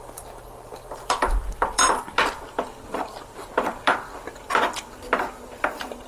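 Metal spoon and fork clinking and scraping as food is scooped up, with a cluster of sharp clinks about a second in, one with a brief metallic ring, then single clinks every half second or so.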